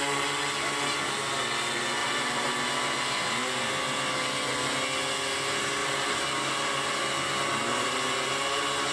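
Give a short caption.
Small model-aircraft engines on a large radio-controlled Spruce Goose flying-boat model running, a high buzz with several engines at slightly different pitches.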